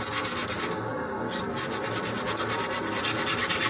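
150-grit sandpaper on a sanding tee rubbed back and forth over balsa wood fins, in quick strokes several a second, with a brief pause about a second in.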